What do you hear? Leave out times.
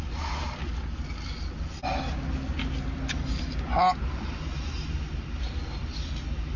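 Steady low rumble of a parked car's idling engine, heard from inside the cabin.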